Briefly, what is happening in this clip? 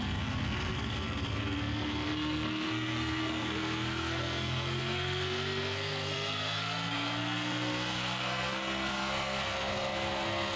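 Truck engine running hard during a truck pull, its pitch climbing slowly and steadily and its sound growing louder.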